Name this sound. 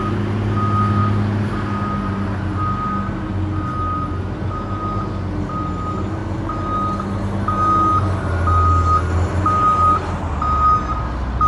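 reversing alarm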